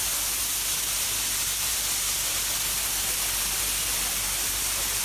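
Steady roar of a large waterfall plunging onto rocks and water at close range.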